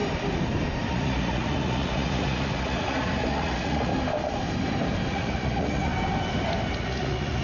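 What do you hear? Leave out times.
A long SBB passenger train pushed by a Re 460 electric locomotive rolls into the station past the platform. The rumble of wheels on rail grows louder as the coaches pass, with a whine that falls slowly in pitch as the train slows.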